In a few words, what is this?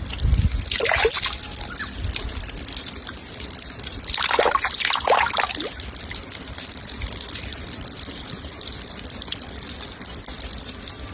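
running water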